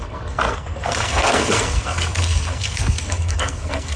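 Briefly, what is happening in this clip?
A dog swimming with a ball in its mouth.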